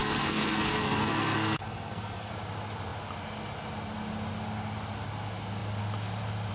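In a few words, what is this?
lawn mower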